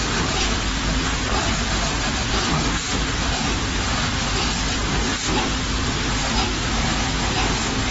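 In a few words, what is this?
pencil writing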